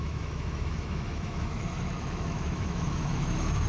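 Diesel truck engine idling with a steady low hum that grows slowly louder, over the hiss of steady rain.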